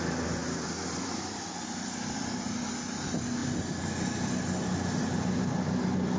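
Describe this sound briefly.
CrossCountry Voyager diesel multiple unit running past, its underfloor diesel engines droning over wheel-on-rail rumble.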